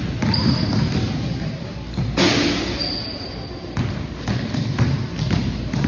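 A basketball dribbled hard and repeatedly on a hardwood gym floor, the player's sneakers squeaking a few times as he cuts around cones.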